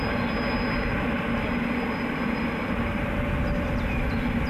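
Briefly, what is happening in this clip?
Freight train hauled by DR V100 (BR 112) diesel-hydraulic locomotives passing at a distance: a steady rumble of engines and rolling wagons.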